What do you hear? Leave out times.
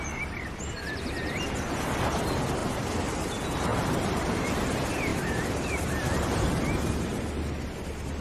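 Background nature ambience.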